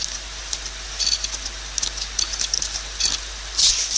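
Computer keyboard keys being pressed: a scatter of light, irregular clicks, with a louder click shortly before the end.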